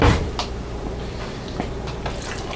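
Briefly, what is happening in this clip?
Metal cutlery clattering in a kitchen drawer as a butter knife is picked out.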